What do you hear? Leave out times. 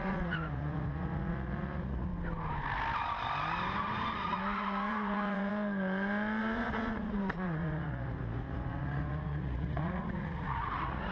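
Car engine revving up and falling back repeatedly while the tyres squeal in about four long bursts as the car slides through corners on a race track, heard from a microphone on the car itself.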